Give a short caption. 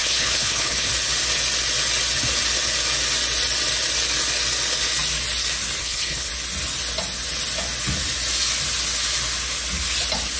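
Leeks and cloves sizzling in butter in a metal wok and being stirred with a spatula.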